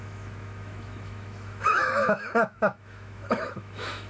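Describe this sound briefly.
Steady low electrical hum and hiss from a headset or desk microphone in a small room.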